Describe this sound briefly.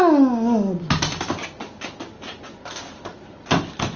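Umbrella cockatoo tossing and pecking a thin wooden plank on a foam mat: irregular wooden knocks and taps.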